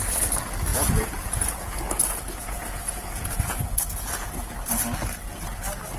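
Wind buffeting the microphone, a fluctuating low rumble, with indistinct voices in the background.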